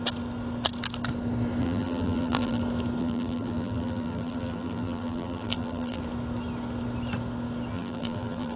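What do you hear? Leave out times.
Sharp, scattered clicks of a female northern cardinal cracking sunflower seeds at a window feeder.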